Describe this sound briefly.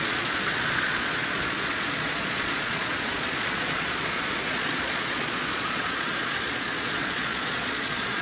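Märklin H0 model trains running on analog metal M-track.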